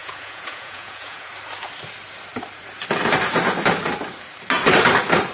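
Sliced shiitake mushrooms sizzling steadily in a hot frying pan after the brandy has cooked off. About three seconds in, double cream goes into the pan and is stirred with a wooden spatula, giving two loud spells of sizzling and scraping against the pan.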